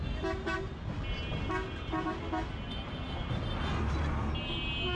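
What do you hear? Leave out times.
Road traffic with vehicle horns.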